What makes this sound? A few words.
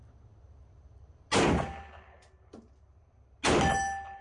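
pistol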